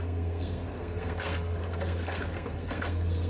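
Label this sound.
tools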